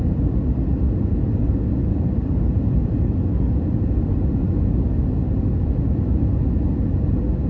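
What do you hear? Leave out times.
Airliner cabin noise during descent on approach: a steady low drone of the jet engines and rushing air, unchanging throughout.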